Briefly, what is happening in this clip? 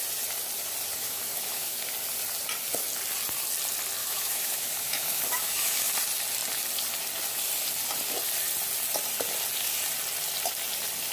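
Sliced onions sizzling in hot oil in a steel pot, stirred with a steel ladle that clicks against the pot now and then.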